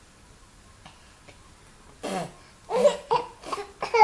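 A baby laughing in several short bursts, starting about halfway through after a quiet start.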